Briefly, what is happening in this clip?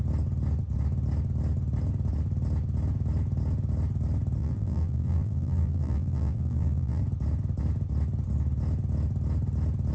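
Bridgeported rotary engine of a first-generation Mazda RX-7 idling steadily at the exhaust after a cold start, with a rapid, even pulsing beat.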